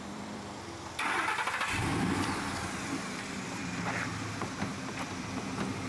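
Pickup truck engine starting a little over half a second in with a short loud burst, then running at idle.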